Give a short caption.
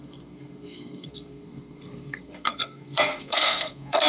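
A person eating fish by hand.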